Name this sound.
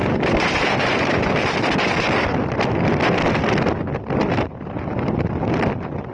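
wind noise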